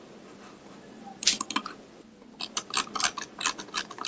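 Computer keyboard typing: faint, rapid, irregular key clicks, a short run about one and a half seconds in, then a longer, denser run from about two and a half seconds in.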